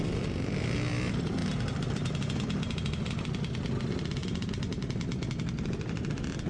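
Motor scooter engine running steadily, with a fast, even pulsing in its note.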